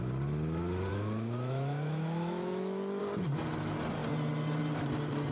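BMW S1000XR's inline-four engine pulling hard as the bike accelerates away. The pitch rises steadily for about three seconds, drops sharply at an upshift, then holds steady, with wind rushing over the bike.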